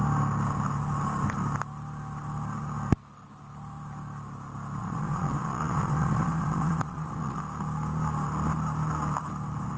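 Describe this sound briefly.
A vehicle engine running under way, heard from on board. Its note steps down and up several times as it changes speed and gears.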